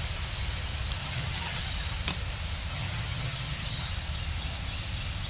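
Outdoor ambience dominated by wind buffeting the microphone, a steady fluctuating low rumble, with a steady high-pitched hiss above it and a single sharp click about two seconds in.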